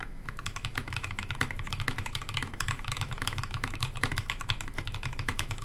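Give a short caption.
Continuous fast typing on a Prophet 60% custom mechanical keyboard: lubed Tangerine linear switches in a polypropylene full plate, with PBT keycaps. A dense, even stream of keystrokes, broken by a few brief pauses.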